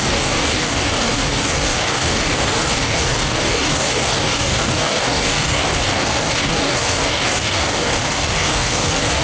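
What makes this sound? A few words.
waterfall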